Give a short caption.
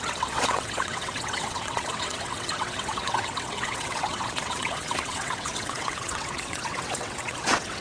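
Shallow brook trickling and babbling over stones, a steady running-water sound.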